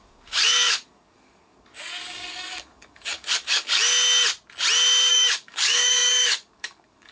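Makita 18V cordless impact driver running freely, with no load and no hammering, in a series of short trigger pulls. Each burst is a high motor whine that winds up and down, with a brief quieter sound and a few clicks about halfway through. This is a test run of the freshly reassembled driver.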